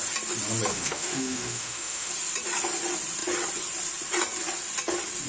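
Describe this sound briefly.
Chopped ingredients and whole spices frying in hot oil in an aluminium pressure cooker, sizzling steadily, while a spatula stirs them and scrapes against the pot with frequent short ticks.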